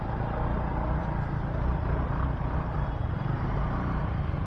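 Motorcycle riding along, its engine and the road wind making a steady low rumble.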